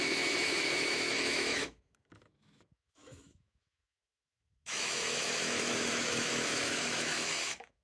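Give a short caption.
Evolution cordless jigsaw sawing through a wooden dowel in two steady runs.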